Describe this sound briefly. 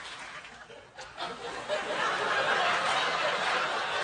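Studio audience laughing.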